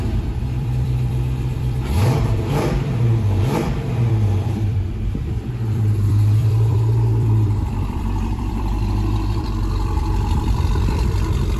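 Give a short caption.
A 1968 Camaro SS's LQ4 6.0-litre V8, breathing through Pypes Street Pro mufflers, starts up and catches at once. It is revved up and down a few times, holds a high idle.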